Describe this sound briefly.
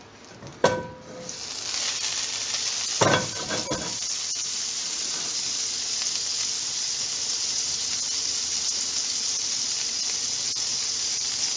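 Butter melting in a hot cast iron skillet of oil and steak drippings.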